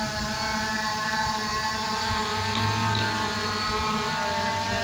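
Hubsan H501A quadcopter drone hovering in place: a steady whir of its propellers at an even pitch.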